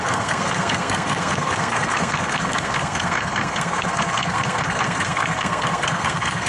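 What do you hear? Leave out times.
Single-engine light aircraft's piston engine running at low power near idle, a fast even beat of firing strokes, with wind noise over the outside-mounted microphone as the plane rolls along the runway.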